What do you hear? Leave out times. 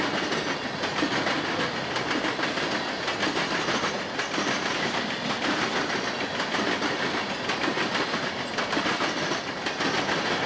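Freight cars of a Florida East Coast Railway train rolling past close by: a steady rumble and rattle of steel wheels, with repeated clickety-clack as the wheels cross the rail joints.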